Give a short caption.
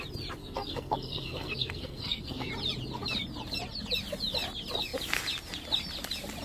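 Chickens clucking as they feed, over a steady chatter of short, high chirps.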